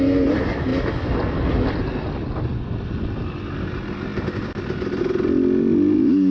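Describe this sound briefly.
Enduro dirt bike engine being ridden off-road, the revs rising and falling as the throttle is worked.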